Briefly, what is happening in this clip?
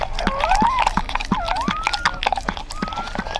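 Weimaraner lapping ice cream from a plate.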